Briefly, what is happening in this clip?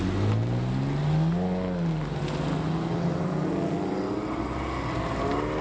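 Sports car engines accelerating hard one after another, each revving up in pitch and dropping back at the gear shifts as the cars pull away.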